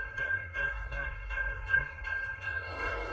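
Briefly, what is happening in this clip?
Canadian National freight locomotive's air horn sounding four blasts as it approaches, the last the longest and loudest, over a bell ringing rapidly and the low rumble of the train. After the horn stops, the bell fades and the freight cars roll past with a quieter steady rumble.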